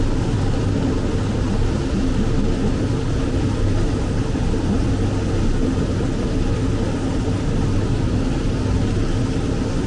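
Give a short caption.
Steady low mechanical hum with an even rumble underneath, unchanging throughout.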